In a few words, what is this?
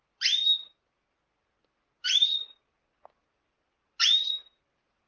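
canary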